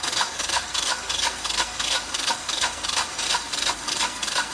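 Standby generator engine spun over by its electric starter with the spark plugs out, cranking evenly at about three to four pulses a second. This is a compression test, with the cylinder building to almost 150 psi.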